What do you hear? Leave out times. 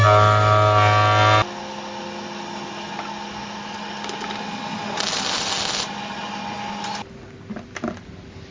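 Small benchtop metal lathe running, its motor humming while it turns a copper washer.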